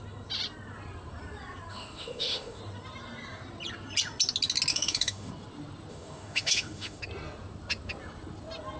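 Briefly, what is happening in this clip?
Small pet birds in an aviary chirping: scattered sharp single chirps.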